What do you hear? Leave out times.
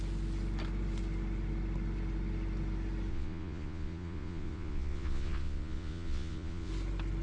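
Bobcat E10 mini excavator's diesel engine running steadily as the arm and bucket dig, its pitch dipping briefly now and then. Scattered knocks and scrapes come from the bucket working the dirt.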